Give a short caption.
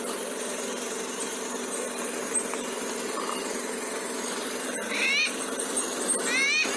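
Black-billed amazon parrot calling from a field recording.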